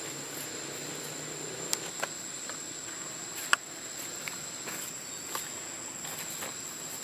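Insects trilling steadily on one high note, with a scattered handful of short clicks and rustles; the sharpest click comes about three and a half seconds in.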